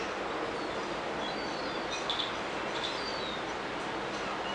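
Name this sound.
harbour ambience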